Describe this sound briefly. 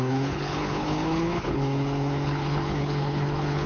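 Nissan VR38DETT 4.1-litre twin-turbo V6 race engine heard from inside the car's cockpit on a flat-out lap, running hard with several gear changes.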